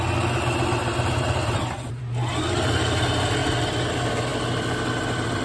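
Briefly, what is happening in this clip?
Singer Heavy Duty electric sewing machine running at speed, zigzag-stitching an elastic loop onto a padded knee pad.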